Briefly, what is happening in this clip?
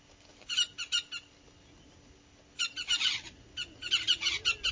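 Wild birds calling in the bush: bouts of dense, overlapping chattering calls.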